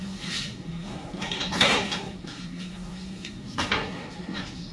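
Wire grill rack clattering and scraping against a stainless-steel drum roaster as it is handled and lifted out: a few separate metallic knocks and scrapes, the loudest a little over a second in.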